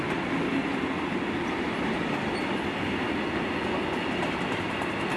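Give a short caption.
Freight train of bogie sliding-wall covered wagons rolling steadily past: a continuous rumble and rattle of wagon wheels on the rails, unbroken and even in level.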